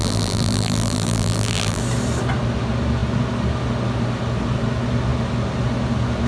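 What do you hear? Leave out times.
TIG welding arc running with a high-pitched whine and hiss.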